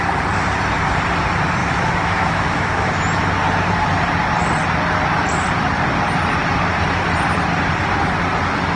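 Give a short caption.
Steady rumble of distant road traffic and engines with a low hum, growing slightly louder.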